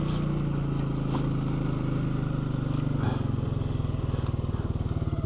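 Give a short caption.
Can-Am Outlander 700 ATV's single-cylinder engine running steadily at low speed while the quad crawls along a rough, brush-choked trail.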